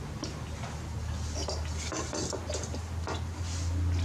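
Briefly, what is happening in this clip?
Metal clinks, taps and scrapes of hand tools and small engine parts being handled while a 26cc two-stroke weed eater engine is stripped down on a concrete floor.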